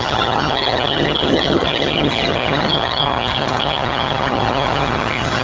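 Strong wind blowing over the microphone, a steady low rush, with faint scattered high chirps over it.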